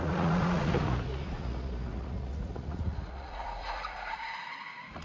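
A car skids, its tyres sliding with the engine running, and the sound fades away over a few seconds, with a faint rising whine near the end.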